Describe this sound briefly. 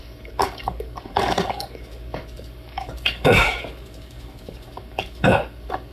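Felt-tip markers being handled: faint.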